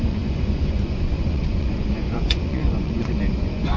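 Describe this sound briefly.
Steady low rumble inside the passenger cabin of an Emirates Airbus A380 as it taxis after landing.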